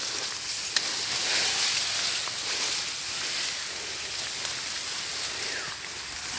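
Leaves and fern fronds rustling and brushing as someone walks through dense undergrowth, over a steady high hiss, with a few faint ticks.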